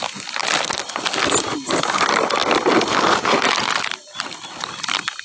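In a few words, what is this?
leaves rustling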